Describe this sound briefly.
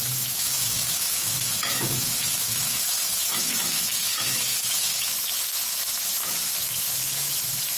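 Steaks sizzling steadily in a hot cast iron skillet.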